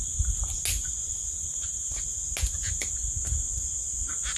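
A steady chorus of insects chirring high-pitched, with two sharp clicks, one about a second in and one midway.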